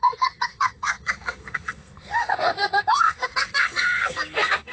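A young child laughing hard: a quick run of short, high 'ha' bursts for about two seconds, then longer squealing laughs that bend up and down in pitch.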